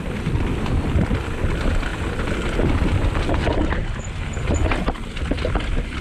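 Mountain bike riding fast over a dirt trail: a steady rumble of tyres and wind buffeting the microphone, with frequent sharp knocks and rattles as the bike goes over bumps and roots.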